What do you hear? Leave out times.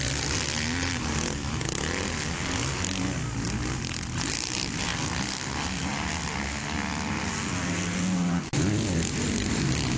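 Motocross bike engines revving up and down as riders accelerate through the corners of a dirt track, the pitch rising and falling again and again.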